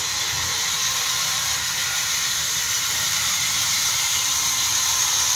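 HO-scale model train running around its track: a steady, even whir and hiss with no distinct clicks.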